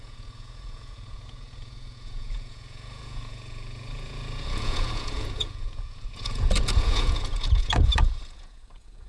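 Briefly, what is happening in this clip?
Engine of a two-wheel-drive off-road motorcycle running steadily.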